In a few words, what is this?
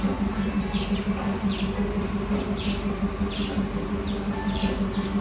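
bird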